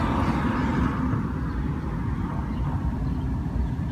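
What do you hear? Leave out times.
Street traffic rumbling steadily.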